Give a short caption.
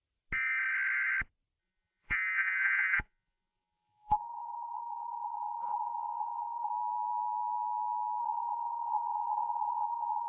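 Emergency Alert System tones.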